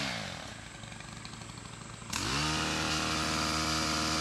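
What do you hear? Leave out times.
Small two-stroke engine of a long-shafted handheld power tool idling.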